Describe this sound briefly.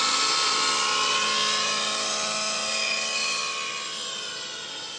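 Align T-Rex 700N nitro RC helicopter's glow engine and rotor spooling up.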